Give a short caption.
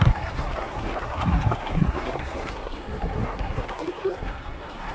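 Steady rush of a brook's running water, with irregular low gusts of wind buffeting the microphone.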